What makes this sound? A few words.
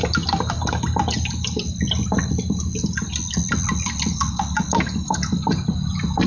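pouring liquid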